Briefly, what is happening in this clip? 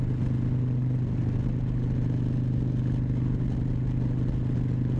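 2004 Harley-Davidson Dyna Wide Glide's air-cooled Twin Cam 88 V-twin running steadily at highway cruising speed, with wind rushing over the bike.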